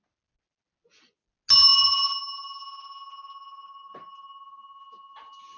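A small bell struck once about two seconds in, ringing with a clear, high tone that slowly dies away over the next four seconds.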